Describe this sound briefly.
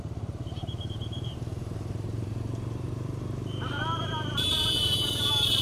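Motorcycle engines running steadily alongside racing bullock carts, with men shouting over them.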